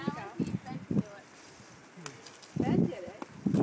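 Indistinct voices of people nearby talking, in short bursts with a quieter gap in the middle; the loudest burst comes near the end.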